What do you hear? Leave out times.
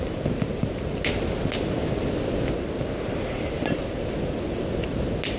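Small wood campfire crackling faintly, with scattered sharp pops through the whole stretch, muffled through a waterproof action-camera housing.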